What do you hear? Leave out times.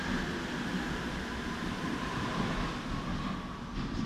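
Madrid Metro Serie 2000 train pulling out of the station into the tunnel.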